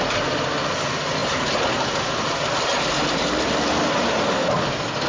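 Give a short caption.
Natural-gas (LNG) engine of a 1994 WhiteGMC garbage truck running loud while its Amrep automated side arm handles a cart.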